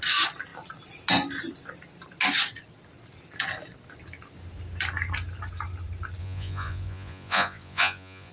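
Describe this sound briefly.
Metal ladle knocking and scraping against a stainless steel pan while stirring a thick curry: about ten separate clinks and short scrapes, irregularly spaced.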